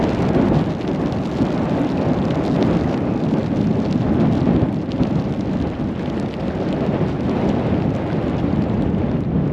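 Strong wind blowing hard across the microphone, a loud, steady, rumbling rush that starts abruptly.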